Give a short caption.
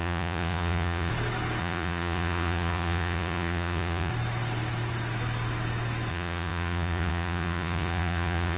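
Olive mill machinery grinding olives into paste.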